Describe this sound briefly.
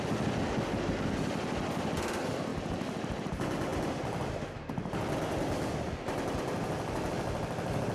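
Massed machine-gun fire.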